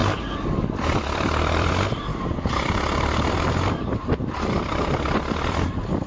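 Heavy diesel engine of a crawler tractor towing a snow-stuck truck on a cable, a low steady drone that swells and eases, with wind rushing on the microphone. The audio cuts off abruptly just before the end.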